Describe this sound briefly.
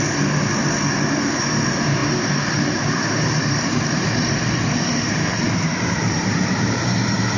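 A C-130 Hercules's four turboprop engines running as it taxis past.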